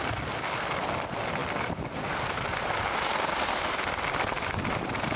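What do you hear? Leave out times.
Skis carving at speed over hard-packed piste snow: a steady, dense crackling hiss of edges scraping and chattering on the snow, with wind rushing over the microphone of the skier-carried camera.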